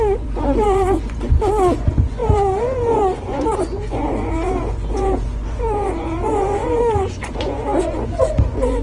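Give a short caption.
A litter of day-old puppies whimpering as they crawl and nurse at their mother. Many thin, wavering cries overlap with hardly a break.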